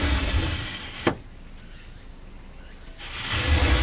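Wooden-framed paper shoji sliding in its wooden groove, the rubbing noise fading out and ending in a single sharp knock about a second in as the screen stops against the frame. After a quiet spell the sliding noise starts again near the end.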